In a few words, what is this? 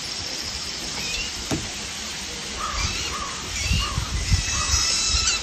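animal calls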